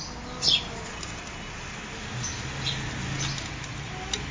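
Cat crunching dry kibble from a bowl, with a few sharp clicks near the end. A bird chirps about a second in, and a low steady hum comes in during the second half.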